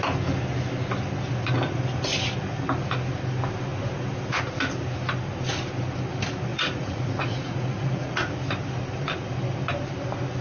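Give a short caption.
Wooden rolling pin rolling out dough on a marble countertop, with irregular sharp clicks and knocks of the pin against the stone over a steady low hum.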